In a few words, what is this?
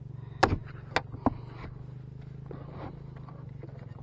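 beehive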